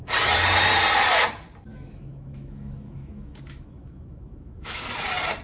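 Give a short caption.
Einhell 18V cordless drill/driver driving screws into a wooden block. It makes two runs, each starting with a short rising spin-up and a quick blip of the trigger.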